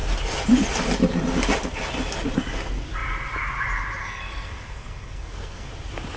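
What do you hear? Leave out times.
Sheep dogs barking in the distance as they chase deer.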